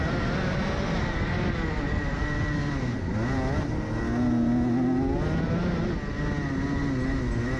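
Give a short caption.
Racing kart engine heard on board at race pace, its pitch rising and falling again and again as the throttle is opened and closed through the corners, with a steady high whine over it.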